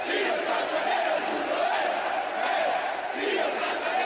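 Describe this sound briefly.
Stadium crowd of football fans singing and cheering together, celebrating a goal.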